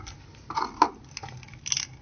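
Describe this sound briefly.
A KitKat chocolate bar's plastic wrapper crinkling and rustling in irregular bursts as a cat paws and bites at it.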